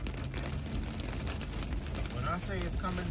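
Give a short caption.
Car interior noise while driving on a wet highway in the rain: a steady road and engine rumble with tyre-spray hiss.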